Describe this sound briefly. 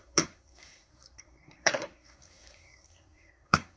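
Small wooden-handled hammer tapping small nails through a thin metal strip into a wooden drawer resting on an anvil. Two quick runs of about nine or ten taps each, with a few single taps between them.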